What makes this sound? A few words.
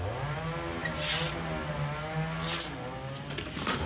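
cow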